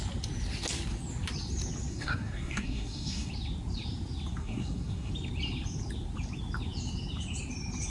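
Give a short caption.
Several wild birds chirping and calling on and off in dry forest, short scattered notes over a steady low rumble of background noise.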